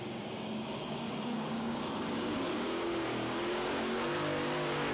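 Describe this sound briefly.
Multi-engine pulling tractor's supercharged engines running at full throttle during a pull, the pitch climbing as it goes.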